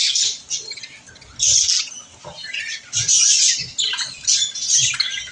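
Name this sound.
budgerigar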